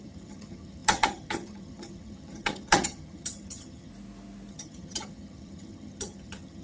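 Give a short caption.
Irregular clicks, taps and knocks of hard plastic and metal parts being handled and fitted inside a desktop PC case as the CPU heatsink is seated, over a steady low hum.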